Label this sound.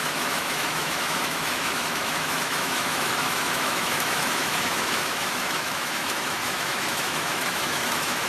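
rain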